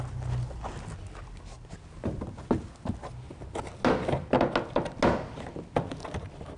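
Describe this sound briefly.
Hands pressing and patting a BedTred Ultra truck bed liner panel into place against the bed wall: scattered dull knocks and rustling.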